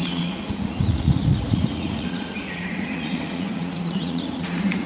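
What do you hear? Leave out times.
Outdoor insect chirping, cricket-like: a steady, regular train of short, high-pitched chirps.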